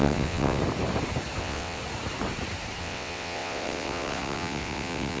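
Ocean surf washing in, with wind gusting against the microphone in irregular low rumbles.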